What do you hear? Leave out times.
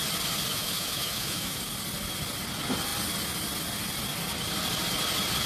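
Sawmill saw running through wood: a steady high-pitched squeal over a hiss, with a few faint clicks scattered through it.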